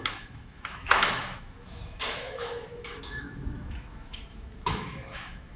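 Scattered clicks and knocks with some rustling from a power cable and its plugs being handled and connected around a computer monitor; the loudest knock comes about half a second in.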